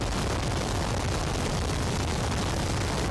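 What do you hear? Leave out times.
Harsh noise wall: a dense, unchanging wall of distorted static at a very high level, heaviest in the bass, with no rhythm, pitch or variation.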